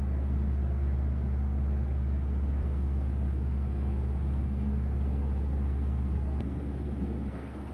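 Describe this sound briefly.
Cessna 150's Continental O-200 four-cylinder engine and propeller droning steadily at approach power, heard inside the small cabin with wind noise over the airframe.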